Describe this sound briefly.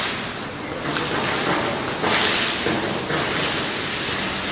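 Vřídlo hot spring, a geyser-like jet of thermal water, shooting up and splashing back into its stone basin.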